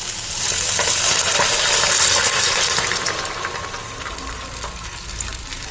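Chicken and vegetables sizzling in hot oil in a frying pan; about halfway through, a cup of water is poured in and the sizzle dies down to a quieter hiss.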